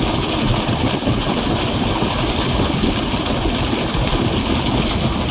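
Steady rushing of river water pouring over a small spill, with an uneven low rumble beneath it.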